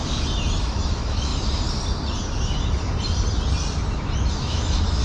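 Outdoor ambience: a steady low rumble, with faint bird chirping higher up.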